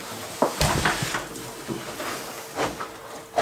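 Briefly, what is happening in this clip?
Washing machine hoses being pulled through a PVC conduit pipe, rubbing and scraping against the pipe.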